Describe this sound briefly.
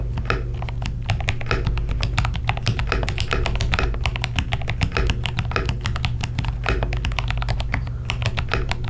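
Continuous typing on a Vortex Model M SSK mechanical keyboard with Gateron G Pro 2.0 Brown tactile switches on a brass plate with Poron foam: a dense, irregular run of key clicks and clacks, over a steady low hum.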